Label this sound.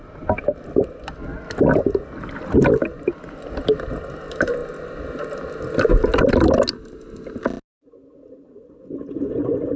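water bubbles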